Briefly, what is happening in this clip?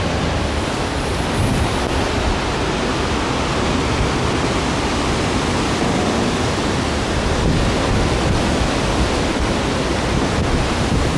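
Strong gusty wind from an approaching hurricane rushing through the backyard trees in a steady, even noise.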